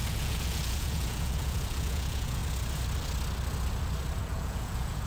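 Distant RV-6A light airplane's piston engine running as it rolls down the runway, heard as a steady low drone with a hiss over it.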